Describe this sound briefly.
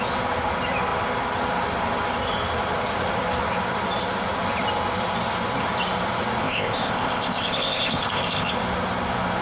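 A steady buzzing hum and hiss.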